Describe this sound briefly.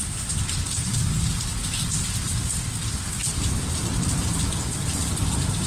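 Heavy rain falling, with scattered drops ticking close by, under a low rumble of thunder after a lightning flash.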